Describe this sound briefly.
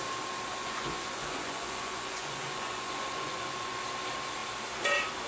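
Aquarium equipment running: a steady hum and hiss with a faint high tone.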